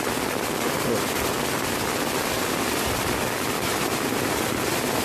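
Rain falling steadily, an even hiss with no break.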